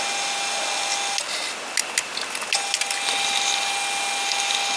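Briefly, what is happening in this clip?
Small metal lathe running with a steady thin whine while machining aluminium bar stock.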